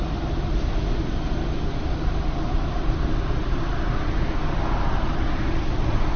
Cockerill-Sambre, blast furnace, soccer match
Cockerill-Sambre blast furnace plant and the noise of the crowd at a soccer match on the opposite bank of the river at Standard de Liège. Zoom H2.
Seraing, Belgium, 14 November 2008